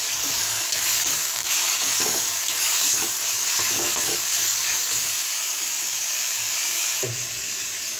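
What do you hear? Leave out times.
Tomato and onion masala sizzling steadily in a hot kadhai of ghee and oil.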